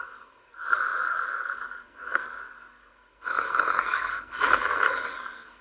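A person imitating snoring: a series of about five breathy snores, each up to about a second long, with short pauses between.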